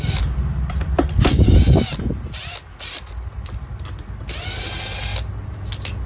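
Makita TD171D cordless impact driver running in short bursts as it backs out the muffler bolts on a brush cutter engine. There are brief bursts about half a second and one and a half seconds in, the second one rattling as the driver hammers, and a longer run around four and a half seconds in.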